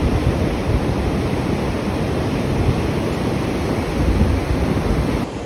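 Fast-flowing mountain river rushing over rocks: a steady roar of white water. It drops a little near the end.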